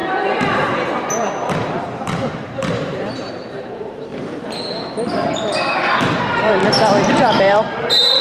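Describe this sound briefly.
Basketball bouncing on a hardwood gym floor during live play, with sneaker squeaks and spectators' voices and shouts echoing in the large gym.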